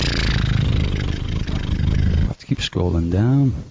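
A beatboxer's voice into the microphone: a rough, buzzing throat sound held for about two and a half seconds, then a couple of short clicks and a brief voiced note that rises and falls in pitch.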